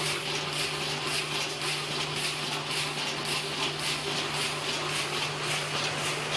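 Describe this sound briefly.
Automatic toilet paper single-roll packing machine and its conveyors running.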